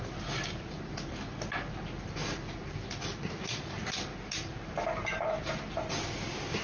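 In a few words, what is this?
knocks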